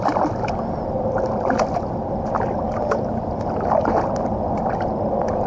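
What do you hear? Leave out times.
Water lapping against a kayak hull, with scattered sharp splashes and knocks from a hooked smallmouth bass thrashing at the surface beside the kayak.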